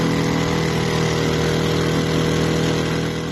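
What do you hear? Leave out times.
Mud-Skipper longtail mud motor on a jon boat running at a steady throttle under way, a constant engine drone heard right beside the motor.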